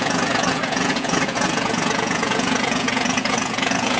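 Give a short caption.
Fox-body Ford Mustang drag car's engine idling loudly and steadily in the staging lanes.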